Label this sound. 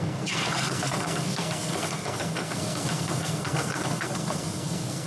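sizzling pan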